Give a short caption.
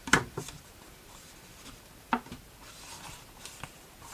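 Scored cardstock being folded and pushed into a box shape by hand: soft rustling and rubbing of card.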